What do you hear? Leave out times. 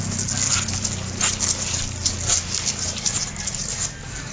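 Two-week-old puppies suckling at their mother, a quick irregular patter of wet sucking and smacking clicks.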